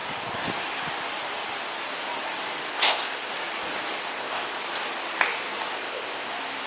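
Steady hiss of room noise, with a short knock about three seconds in and a sharp click about five and a half seconds in.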